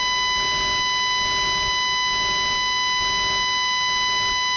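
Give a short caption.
Continuous high-pitched feedback whine from a failed microphone: one steady tone with overtones above it and a fainter wavering hum below, unchanging in level.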